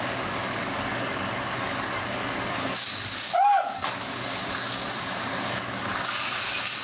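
Hot oil sizzling and spitting in a frying pan as fish fries, the hiss growing sharply louder and brighter about three seconds in, with small crackles through it.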